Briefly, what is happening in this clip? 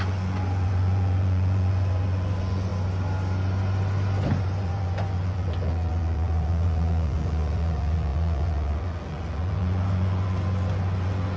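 Bobcat skid-steer loader's engine running steadily while it plows snow, with a fainter higher whine that drifts up and down in pitch.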